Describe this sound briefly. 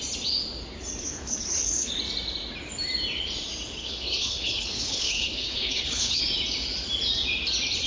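Chorus of small songbirds chirping and twittering continuously over a low, steady background rumble.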